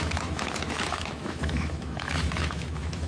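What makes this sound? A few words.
paper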